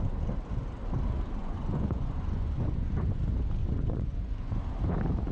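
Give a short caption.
Wind rumbling and buffeting on the microphone of a camera on a moving bicycle, in irregular gusts, mixed with road noise from cars passing on the highway alongside.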